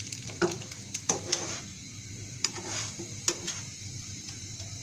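Egg paratha frying in oil in a nonstick pan with a faint steady sizzle, while a plastic spatula scrapes and taps against the pan four or five times in the first three and a half seconds.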